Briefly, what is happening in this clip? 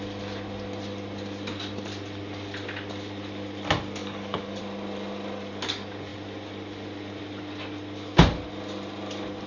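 Honda Civic hatchback's engine running at a steady idle, with a few sharp knocks.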